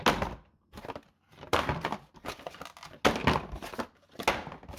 Me trying to make cardboard boxes sound like some one breaking through a door like Jack Nicholson in The Shining.